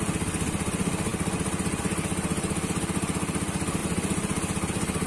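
A small fishing boat's engine running steadily under way, with a fast, even pulsing beat.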